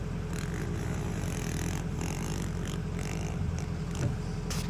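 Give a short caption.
Small pit bike engine running with a steady low drone, its pitch shifting a little as the rider works the throttle.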